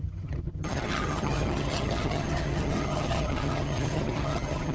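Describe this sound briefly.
Diesel-hauled passenger train running, heard from beside a coach: the wheels on the rails and the rush of the moving coaches.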